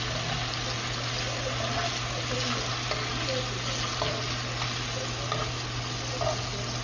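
Shrimp sizzling steadily in hot olive oil in a frying pan, with a few light clicks from about halfway through as metal tongs turn them over against the pan.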